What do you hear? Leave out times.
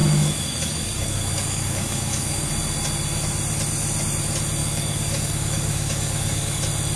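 Fire truck's diesel engine idling steadily, heard from inside the cab.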